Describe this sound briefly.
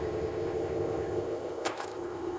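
A speedboat's motor running steadily, with shotgun shots over it.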